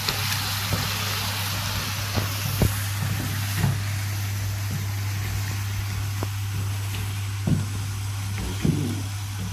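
Chili con carne sizzling and bubbling in a frying pan as a wooden spatula stirs it, with a steady hiss and scattered short scrapes and taps of the spatula against the pan.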